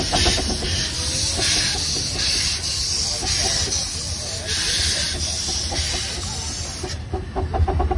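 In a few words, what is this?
steam locomotive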